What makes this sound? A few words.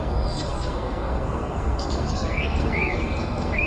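bird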